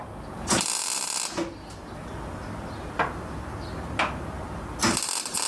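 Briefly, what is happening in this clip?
MIG welder stitching a sheet-steel rust-repair patch into a car floor pan.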